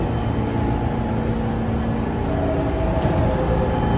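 Steady hum of an R46 subway train standing at the platform, its onboard equipment running, with a brief sharp click near the end.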